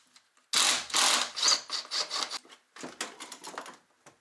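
Tools and metal and plastic parts clattering and clicking while the car battery is being swapped in the engine bay: a dense rattling burst about a second in, then a string of smaller clicks and knocks.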